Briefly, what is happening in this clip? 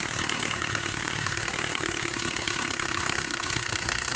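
Antique farm tractor engine running steadily at low speed, with no revving or change in level.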